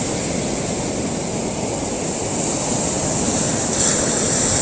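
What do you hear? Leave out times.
Steady rushing noise of wind and lapping waves on choppy open water.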